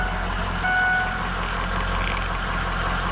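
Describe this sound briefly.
Ford F-550's diesel engine running at idle, heard from inside the cab.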